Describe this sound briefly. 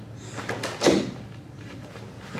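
Bare feet thudding and stamping on a wooden floor, with the swish and snap of a cotton karate gi, during kata moves.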